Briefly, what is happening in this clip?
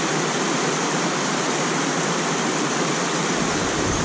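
Small mountain-type stream running over stones, a steady rush of water.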